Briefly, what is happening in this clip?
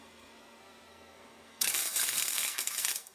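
A few scattered metallic knocks and clinks over a steady hum.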